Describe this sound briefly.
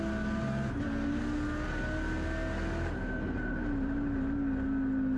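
Twin-turbo 2014 Dodge Viper's V10 engine accelerating hard. It is first heard from trackside as it launches and pulls through the gears.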